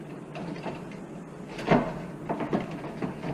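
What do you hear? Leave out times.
Handling noise from wires and a plastic connector being worked inside a sheet-metal fluorescent light fixture.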